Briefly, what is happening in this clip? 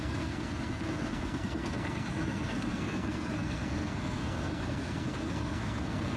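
Empty freight flatcars rolling past at a steady speed: the continuous noise of steel wheels on the rails, with some clickety-clack from the wheels.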